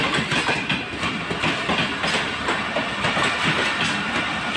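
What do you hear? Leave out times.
Passenger coaches of a Pakistan Railways express rolling past close by, their wheels clacking steadily over the rail joints.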